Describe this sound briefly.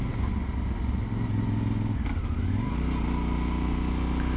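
Honda Varadero XL1000 motorcycle's V-twin engine running under way, its pitch rising and falling with the throttle.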